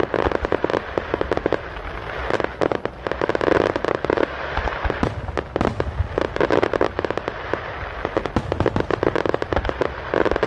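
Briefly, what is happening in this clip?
Fireworks starmine barrage.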